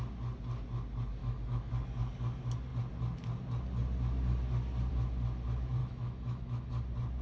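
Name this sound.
machine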